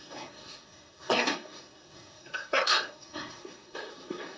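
Metal kitchen utensils clinking and clattering by the griddle: two louder clatters, about one and a half seconds in and near three seconds in, with a few lighter knocks between.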